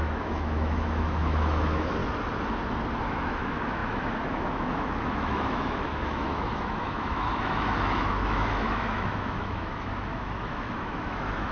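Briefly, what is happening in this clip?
Road traffic: a steady wash of cars going by, swelling and easing several times as vehicles pass.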